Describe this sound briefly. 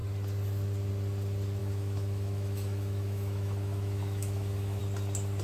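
A puri deep-frying in hot oil, a steady bubbling sizzle with a few faint pops, over a constant low electrical hum.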